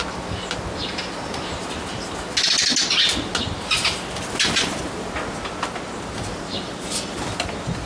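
A tree sparrow's wings fluttering in a short, fast burst about three seconds in, followed by a few brief sharp clicks.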